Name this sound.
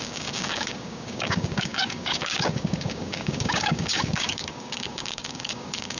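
cordless drill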